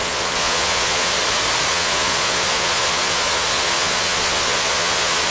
撒固兒瀑布, Hualien City - waterfall
waterfall
Zoom H2n MS+XY +Spatial Audio
Hualien City, Hualien County, Taiwan, 14 December 2016